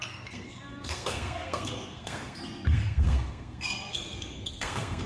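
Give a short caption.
Badminton rally: rackets striking the shuttlecock in sharp cracks at irregular intervals.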